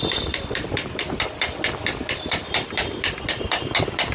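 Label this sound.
tapping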